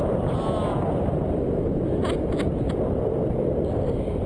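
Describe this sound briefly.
Wind rushing over the microphone of a handheld camera in tandem paraglider flight, a steady loud low rush.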